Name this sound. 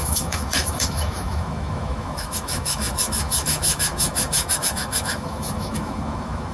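marker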